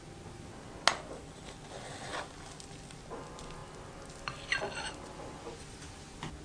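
Metal spoon scooping soft cream cake from a glass baking dish onto a plate: a few light clinks of the spoon against glass and plate, with a brief ring. The sharpest clink comes about a second in, and a quick cluster follows around four and a half seconds in.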